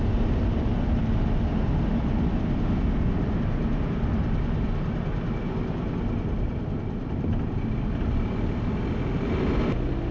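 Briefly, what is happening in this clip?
Car driving along with steady road and engine noise.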